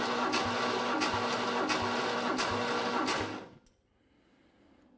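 Starter motor cranking a Ford 302 V8 with its spark plugs out for a dry compression test: a steady churn with an even beat about twice a second, stopping a little under four seconds in.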